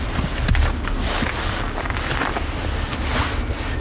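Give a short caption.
Slow footsteps on a leaf-strewn dirt path, soft irregular steps.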